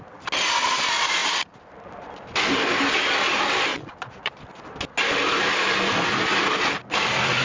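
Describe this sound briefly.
Corded DeWalt jigsaw cutting through plywood in about six short runs, stopping and starting between them.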